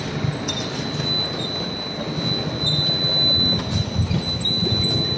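Automatic bottle filling and capping line running: conveyor and capping machinery clattering irregularly over a steady mechanical noise, with a thin, steady high-pitched tone.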